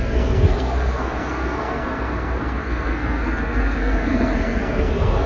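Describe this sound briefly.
Heavy street traffic at close range: the engines of vans, cars and coaches running in slow, stop-and-go traffic, with a steady low rumble. Several vehicles pass close by, one after another.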